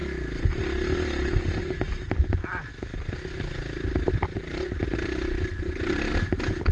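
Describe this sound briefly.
KTM 450 XC-F single-cylinder four-stroke dirt bike engine working at low revs up a steep rocky trail, its note rising and falling with the throttle. Tyres and chassis clatter and knock over rocks throughout.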